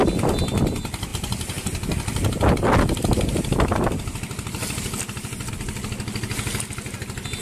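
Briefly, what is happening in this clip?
A small engine running with a fast, even pulse.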